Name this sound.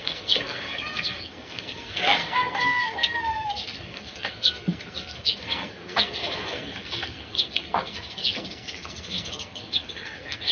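rooster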